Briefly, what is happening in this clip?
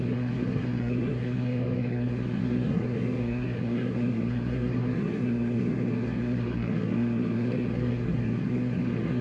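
Racing motorcycle engine at high revs, with steps in pitch as it shifts gear.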